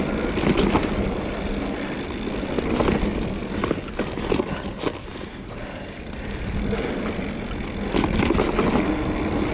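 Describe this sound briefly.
Trek Fuel EX 5 full-suspension mountain bike rolling over a rough dirt trail: steady tyre noise with frequent rattles and clicks from the bike.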